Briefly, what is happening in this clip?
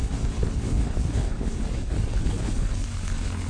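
Motorcycle engine heard from the bike's own onboard camera at road speed, its pitch rising and falling with the throttle, over a constant rush of wind noise. The sound shifts abruptly several times where clips are joined.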